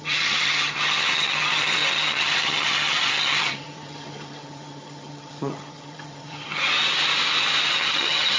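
Two long draws on an e-cigarette, each a steady hiss of air through the atomizer lasting about three seconds, the second starting about six and a half seconds in.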